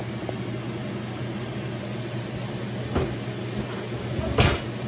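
A steady low machine hum from a kitchen fan or appliance. A couple of brief knocks come about three and four and a half seconds in, the second louder.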